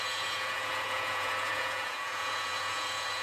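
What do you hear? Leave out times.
Bench grinder running with a steady motor hum.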